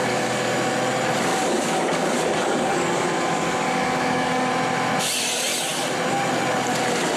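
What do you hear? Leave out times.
Forestry harvester running steadily while its head's spiked feed rollers drive a thin tree stem through the delimbing knives.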